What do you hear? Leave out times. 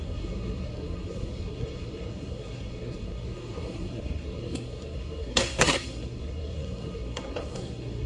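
A hand crimping tool squeezing ring terminals onto wire leads: a few sharp clicks and clacks of tool and metal.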